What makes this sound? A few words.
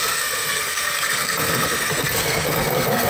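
cordless drill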